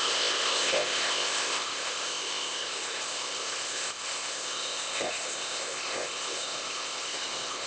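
Electric hand mixer running steadily, its twin beaters whisking egg whites and sugar into meringue, with a steady high whine over a rushing hiss.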